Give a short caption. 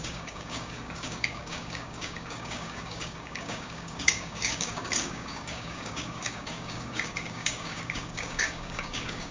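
Small brass clock gears and steel arbors clicking and clinking against one another and the wooden plates as a wood-plated clock movement is fitted together by hand.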